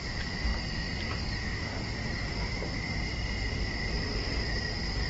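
Crickets chirping steadily and faintly, a fast, even pulsing trill.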